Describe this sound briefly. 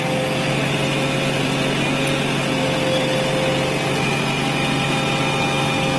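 JCB 3DX backhoe loader's diesel engine running steadily under work.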